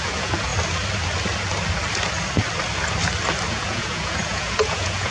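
Forest ambience: a steady even hiss with a few scattered sharp ticks, the loudest about two and a half seconds in and again near five seconds in.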